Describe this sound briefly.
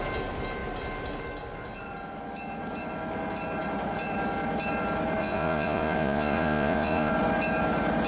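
An EMD GP9 diesel locomotive, with its two-stroke V16 engine, runs under load as it passes pulling a freight train.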